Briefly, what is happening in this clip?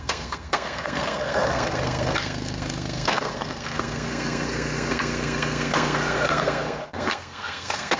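Skateboard rolling on concrete, with the wheels' rolling rumble broken by many sharp clacks of the board popping and landing.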